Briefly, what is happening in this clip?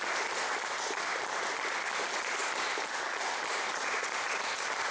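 Audience applauding.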